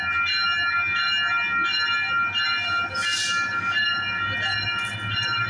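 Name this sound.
crossing bell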